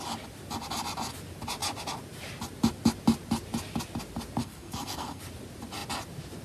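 Black felt-tip marker scratching faintly on paper in short strokes as a spiky outline is drawn, with a quick run of short strokes in the middle.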